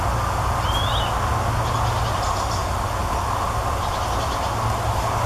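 Steady outdoor background of low rumble and hiss, with a single short high chirp from a small bird about a second in and faint high twittering now and then.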